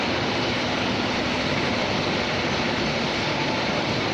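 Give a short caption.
Slitting and rewinding machine running steadily, dividing a wide roll of self-adhesive label stock into narrower rolls: an even mechanical whir with a low hum underneath, unchanging throughout.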